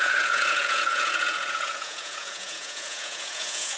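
MEGAWISE 800-watt immersion hand blender running with its wire whisk attachment, whipping cream in the plastic beaker: a high motor whine over a steady whirring, the whine sagging slightly and easing off about halfway through.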